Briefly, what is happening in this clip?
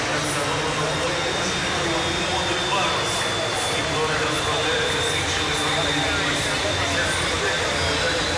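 Tracked armoured vehicles, tanks and self-propelled guns, driving past in a column with steady engine and track noise, mixed with crowd chatter.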